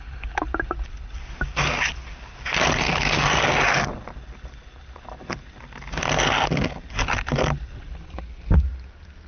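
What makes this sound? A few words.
underwater camera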